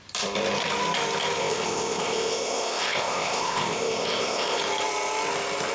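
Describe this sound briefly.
Electric hand mixer running, its beaters whipping cream and mascarpone into a thick cream in a glass bowl.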